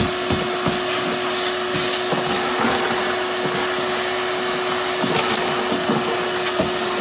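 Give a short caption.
Shop vacuum running steadily as its nozzle is worked over a rusted steel trunk floor. Grit and debris are sucked up the hose in frequent small clicks and rattles.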